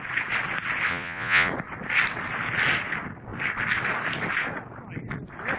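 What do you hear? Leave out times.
Skis scraping and swishing over snow, swelling and fading with each turn.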